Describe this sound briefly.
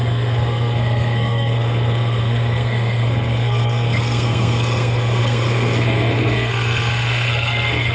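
Scale RC truck sound module: a steady diesel-engine drone.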